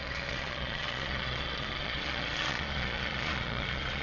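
Outboard motor of an inflatable dinghy running steadily under way, with wind buffeting the microphone.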